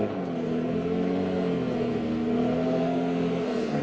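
Nissan Skyline R32 engine heard from inside the cabin as the car is driven slowly under light throttle. The revs dip just after the start, hold steady, then drop away near the end.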